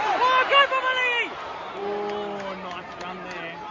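A young man's excited shouting in drawn-out, sung-out calls for the first second and a half, then a lower, quieter held voice about two seconds in, over the steady murmur of a stadium crowd.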